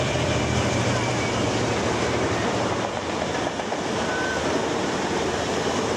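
Two Westland Lynx helicopters in flight: a steady rotor and turbine noise with a low flutter. A low steady hum fades out about two and a half seconds in.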